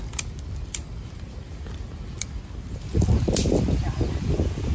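A few sharp, separate clicks or cracks, about four in all, then a low, uneven rumbling noise from about three seconds in.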